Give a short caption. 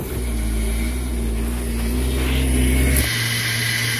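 Jeep Wrangler engines running at low speed while crawling over rocks, in several stretches joined by abrupt cuts.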